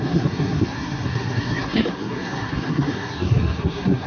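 Crawler excavator's diesel engine running under load while its hydraulics swing and extend the arm, with a short clank about two seconds in.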